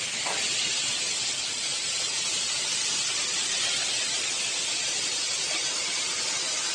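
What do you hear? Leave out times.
Steady high hiss with no break or change in level.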